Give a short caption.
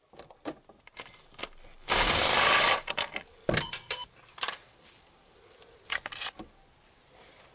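Metal clinks and clicks of tools and parts while the lower timing cover is taken off a Ford Zetec 2.0 L engine.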